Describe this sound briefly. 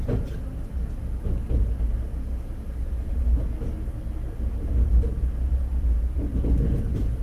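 Diesel railcar running on the rails, heard from inside the car: a steady low engine and running-gear rumble with the wheels clicking and knocking over rail joints and points.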